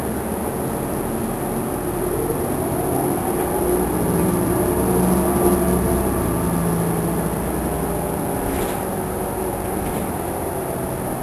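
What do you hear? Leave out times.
Interior of a 2009 New Flyer DE40LF diesel-electric hybrid bus under way.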